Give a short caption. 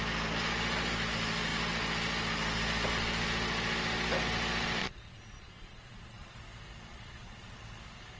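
Diesel engine of a John Deere backhoe loader running while its bucket digs into rocky soil.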